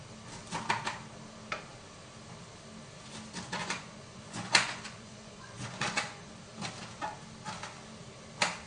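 Knife chopping shredded cabbage into smaller pieces: irregular sharp knocks of the blade striking the surface beneath, some in quick clusters, the loudest about four and a half seconds in and near the end.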